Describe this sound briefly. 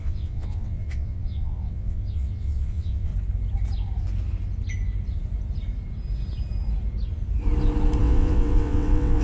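Diesel-electric locomotive EMDX 7239 running while standing at the head of its train.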